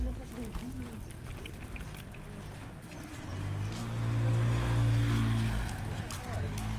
R.Sidi Abdelaziz, Marrakesch, Marokko - street ambience
sitting at a corner in Rue Sidi Abdelaziz, listening to the street activity
(Sony D50, DPA4060)